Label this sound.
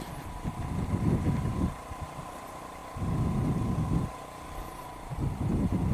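motorcycle engine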